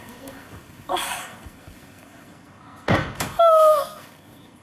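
A thump a little after three seconds, then a woman's loud, drawn-out stretching yawn, a held vocal cry that slides slightly down in pitch. A soft breathy sound comes about a second in.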